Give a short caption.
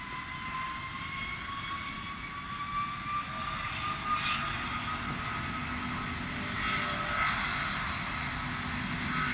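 Jet engines of an Airbus A330-200 spooling up to takeoff thrust.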